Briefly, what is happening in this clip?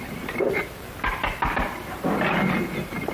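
Bricklaying: a steel trowel clinking and scraping on mortar and brick while bricks are set down into place. The sound comes as irregular taps, clicks and short scrapes.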